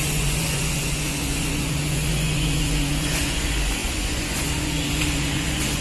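Footsteps climbing tiled concrete stairs, a few faint ticks about a second apart, over a steady low electrical-sounding hum.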